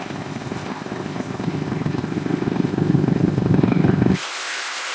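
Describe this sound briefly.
River water rushing over rocks.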